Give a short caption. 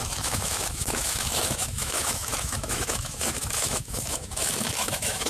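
Aluminium foil crinkling and crackling as a tinfoil packet of campfire-cooked fish is peeled open by hand, in irregular bursts of crackles throughout.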